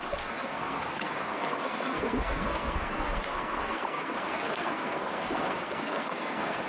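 Small river flowing over a shallow rippled run: a steady rush of moving water with small splashes and trickles.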